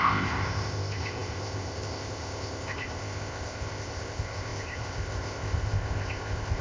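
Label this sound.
ambience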